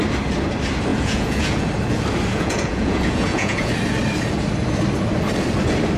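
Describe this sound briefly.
Freight train of tank cars and boxcars rolling past close by.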